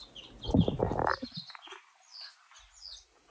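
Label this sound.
clicker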